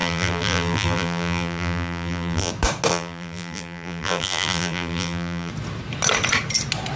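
Sharp metallic clicks and clinks of a pick tool against a steel automatic-transmission clutch piston as its seal is worked off, coming in a few short clusters over a steady low hum.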